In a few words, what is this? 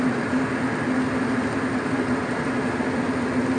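outboard motor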